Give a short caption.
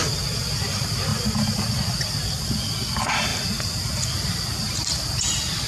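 Steady high-pitched insect drone, with a few short sharp sounds over it.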